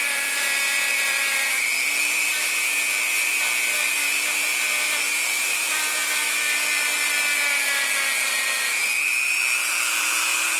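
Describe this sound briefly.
Dremel rotary tool with a soft stainless steel wire brush running at high speed to clean up a broken braze joint on old cut nails, giving a steady high whine.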